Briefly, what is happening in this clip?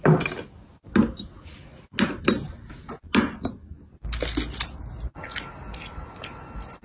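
Kitchen handling sounds of dishes and food being set down and worked.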